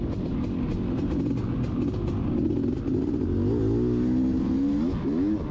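Dirt bike engine running on a trail, its pitch rising and falling several times as the throttle is worked, with scattered sharp clicks.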